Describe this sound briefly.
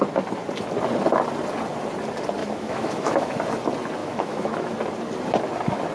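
A Jeep driving slowly over a rough, rocky dirt road: a steady rumble from inside the vehicle with irregular knocks and clatters as the tyres roll over rocks.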